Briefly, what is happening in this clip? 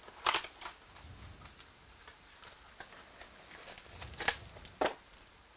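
A trading-card box being opened by hand: faint cardboard and wrapper rustling, broken by a few sharp crinkles and snaps.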